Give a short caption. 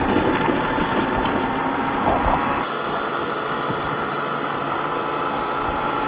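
A 1/12-scale MN-86KS RC truck driving off-road: its small electric motor and gears whine steadily, the pitch wavering a little with throttle.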